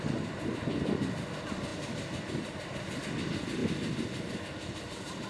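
Kubota rice combine harvester's diesel engine running steadily as the machine travels on its rubber crawler tracks, with a continuous low clatter and rattle.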